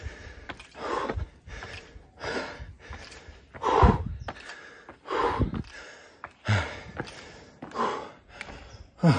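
A man breathing hard after climbing more than 300 stairs, with a heavy breath about every second and a half, seven in all.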